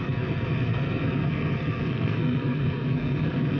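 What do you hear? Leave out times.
Steady low rush of air streaming over the canopy and fuselage of a Twin Astir two-seat glider in flight, heard from inside the cockpit.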